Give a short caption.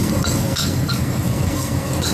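Chopped garlic sizzling in hot oil in a pan, with a metal spatula clicking and scraping against the pan.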